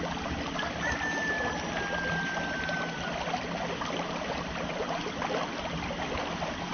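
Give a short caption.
Small waves lapping against a concrete pier edge: a steady watery wash full of little splashes.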